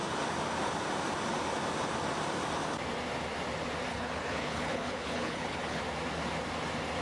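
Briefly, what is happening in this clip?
Steady rush of airflow and engine noise on a Boeing 737 flight deck in cruise, with a faint low hum.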